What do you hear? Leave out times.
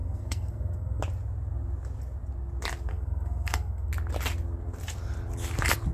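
Footsteps crunching on sandy gravel, with scattered short crunches and scrapes. Under them run a steady low rumble and a faint steady drone.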